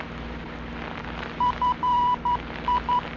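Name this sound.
Morse code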